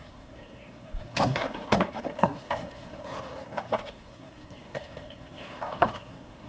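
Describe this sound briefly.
Clicks and taps of hands handling a plastic syringe and a push-in tube fitting on a small metal compressor.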